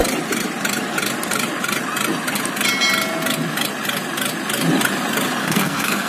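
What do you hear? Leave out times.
Diesel engines of a working backhoe loader and a Mahindra Arjun 605 DI tractor running steadily.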